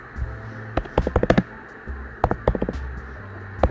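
Typing on a computer keyboard: short runs of quick key clicks with pauses between them.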